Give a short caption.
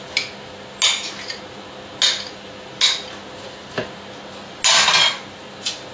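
A spoon scraping and knocking against a small bowl as coconut oil is scooped out into a mixing bowl.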